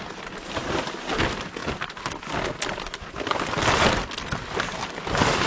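Hard rain falling: a dense hiss full of irregular sharp taps.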